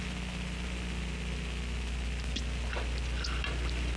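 A fork tapping and scraping on a china plate while chasing a pea, a few faint short clicks in the second half, over a steady hiss and low hum.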